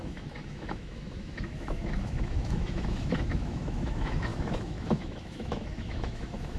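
Power wheelchair wheels rolling over a dirt and gravel path: a steady low rumble with scattered small clicks and crunches.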